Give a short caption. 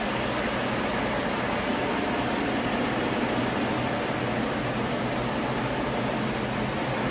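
A used 2016 Detroit Diesel DD15, a heavy-duty inline-six diesel truck engine, running steadily on a test stand.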